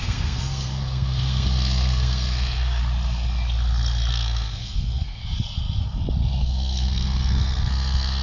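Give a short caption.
Diesel locomotive engine heard from a distance as the train approaches.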